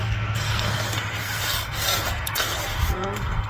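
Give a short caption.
Wet cement being scraped and smoothed by hand along the base of a cinder-block wall.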